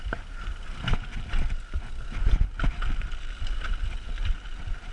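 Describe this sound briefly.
Mountain bike descending a rough dirt trail at speed: wind buffeting the camera microphone and a continuous rumble of tyres over dirt and roots, with frequent knocks and rattles from the bike over bumps and a steady high buzz throughout.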